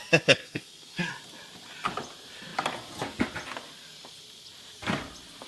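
Handling noise at a wooden window frame: a quick run of knocks and clicks in the first second, then scattered taps and scrapes, with a heavier knock about five seconds in.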